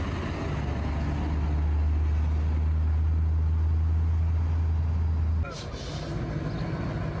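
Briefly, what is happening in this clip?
Scania trucks' heavy diesel engines running as they move off at low speed, a deep steady rumble.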